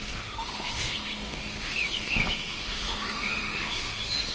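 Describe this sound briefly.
Many birds chirping and calling, short rising-and-falling chirps overlapping throughout, over a faint steady hum.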